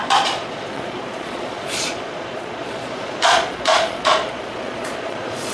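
Two groups of three sharp knocks a few seconds apart: a hard kitchen utensil striking cookware, over a steady background hiss.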